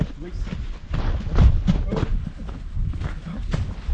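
Quick footsteps on a muddy dirt trail, about three steps a second.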